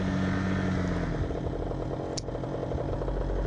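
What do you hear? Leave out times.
Paramotor engine and propeller running on the ground.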